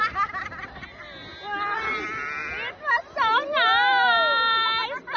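People screaming on an amusement-park thrill ride: short yells, then one long, high scream that bends up and down from about three and a half seconds in, the loudest part. More screams start near the end.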